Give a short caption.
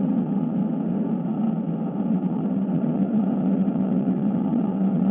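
A steady, even droning rumble with no rhythm or change in pitch.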